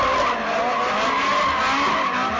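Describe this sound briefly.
A car's tyres squealing in one long, steady screech under wheelspin, with the engine revving up and down repeatedly underneath.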